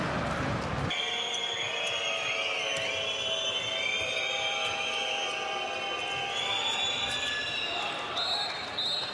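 Handball game sound in a packed arena: loud crowd noise at first, then after an abrupt change about a second in, the ball bouncing on the court and players' shoes squeaking, over a din of high, drawn-out tones from the stands.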